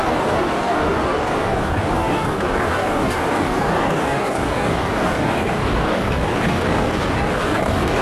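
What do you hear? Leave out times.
Go-kart engine running continuously at speed through a lap, picked up by a camera mounted on the kart itself, very loud and at the recording's limit throughout.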